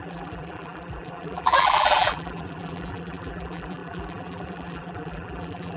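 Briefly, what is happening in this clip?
Sandhill crane calls.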